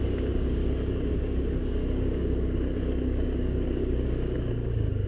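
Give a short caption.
Honda scooter engine running steadily under way, with a few clattering knocks along the way.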